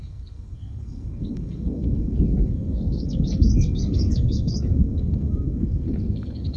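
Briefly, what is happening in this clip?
A field recording of rain, thunder and birds.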